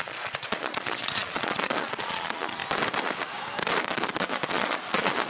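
Fireworks going off in a rapid, continuous barrage of bangs and crackles.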